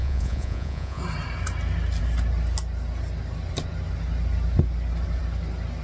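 Steady low rumble, with a short rustle right at the start and a few light clicks.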